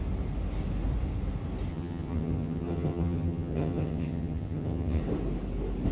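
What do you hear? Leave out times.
Moskva-2019 metro train running through a tunnel, heard from inside the car: a steady loud rumble of wheels on rail with a faint motor whine.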